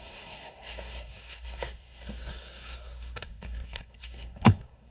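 Baseball trading cards being flipped and slid off a hand-held stack: a soft rustle and flick of card stock sliding over card, with a few light clicks and one sharp tap near the end.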